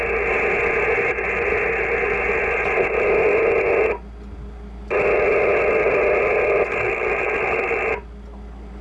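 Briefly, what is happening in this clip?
Icom M-802 marine HF SSB radio's speaker giving a steady hiss of static with no signal.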